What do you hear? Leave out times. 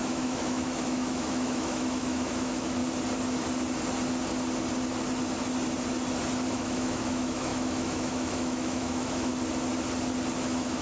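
Steady hum of a stationary Muni Metro light rail vehicle's onboard equipment, heard from the cab, with one strong low hum tone over an even whir.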